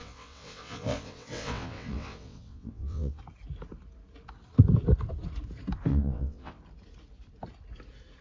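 Handling noise from a phone camera gripped in the hand: fingers rubbing over the microphone, light clicks, and two louder dull bumps about four and a half and five and a half seconds in.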